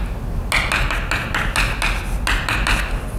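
Chalk writing on a blackboard: a quick, irregular run of short taps and scratches as the symbols are written, over a steady low room hum.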